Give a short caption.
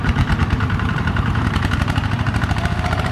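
Single-cylinder diesel engine of a two-wheel walking tractor idling with a rapid, even chugging beat.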